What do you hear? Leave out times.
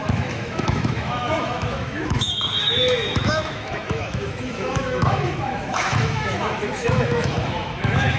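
Indoor basketball game.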